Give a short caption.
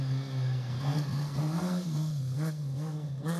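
Historic rally cars passing one after another, their engines revving hard with the pitch rising and falling through gear changes.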